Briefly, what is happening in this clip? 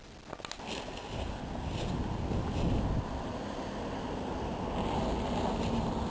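Wind noise on the camera microphone outdoors, with low rumbling gusts and a scattering of sharp clicks and crackles.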